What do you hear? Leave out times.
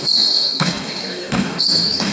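Basketball game play: a ball bouncing on the court with irregular thuds, and short high-pitched squeaks of basketball shoes on the hardwood floor.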